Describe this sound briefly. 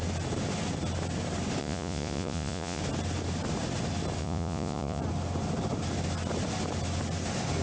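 Passenger ferry's engines droning steadily while under way, loud and unbroken, with a thin high whine over the low hum.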